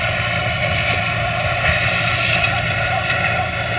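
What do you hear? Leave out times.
UTB Universal U650 tractor's diesel engine running steadily, driving a trailed forage harvester as it chops standing maize.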